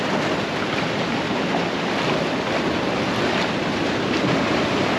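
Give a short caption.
Ocean surf washing and churning among the rocks of a rocky shoreline: a steady rushing noise that swells and eases slowly.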